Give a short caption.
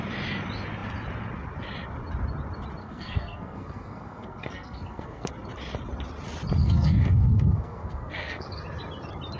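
Construction-site din heard from a distance.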